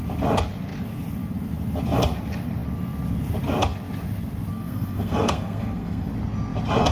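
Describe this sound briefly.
Pile driver hammering concrete ground piles.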